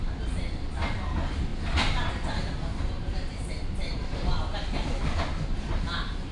Coastal Line (TRA), from Longjing Station station to Shalu Station